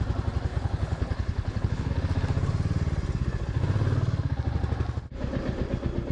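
Motorcycle engine running at low revs, a steady rapid low pulsing as the bike creeps along at walking pace, with a brief drop-out about five seconds in.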